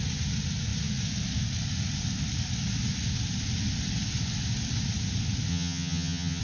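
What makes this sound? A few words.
combine harvester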